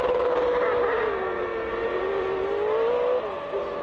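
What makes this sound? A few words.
race car engine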